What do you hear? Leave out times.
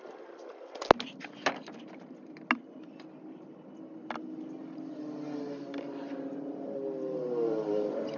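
A faint voice in the background, rising and falling in pitch, comes and goes.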